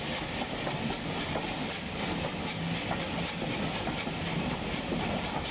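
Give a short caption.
Steam locomotive hauling a train, with a steady hiss of steam and exhaust that grows gradually louder as it comes closer.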